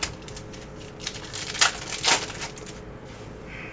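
Stiff chromium trading cards being shuffled through by hand: a run of light slides and clicks of card against card, with two sharper clicks in the middle.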